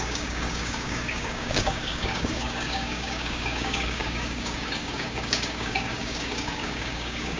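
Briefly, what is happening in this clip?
Hang-on-back aquarium filter spilling a steady stream of water back into a turtle tank, a faint constant trickle with a few louder drips.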